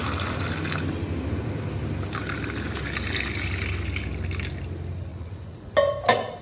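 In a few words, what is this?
pouring liquid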